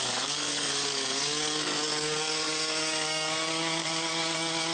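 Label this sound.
dirt bike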